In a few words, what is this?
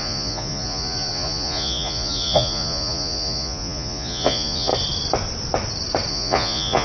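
chopping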